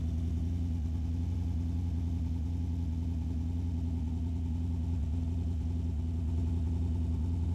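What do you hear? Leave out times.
Gaerte 166-cubic-inch four-cylinder mechanical methanol-injected midget racing engine idling steadily.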